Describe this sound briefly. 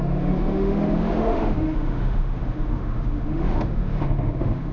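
Audi RS3's turbocharged five-cylinder engine, heard from inside the cabin, accelerating hard.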